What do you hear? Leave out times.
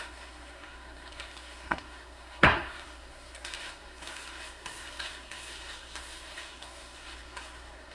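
Plastic food pouches crinkling and rustling in repeated bursts as they are handled and packed into a plastic storage basket. Before that, a quiet steady hum with a single sharp click.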